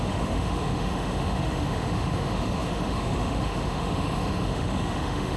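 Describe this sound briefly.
Steady rushing hum inside a parked car's cabin, from the car's idling engine and ventilation fan.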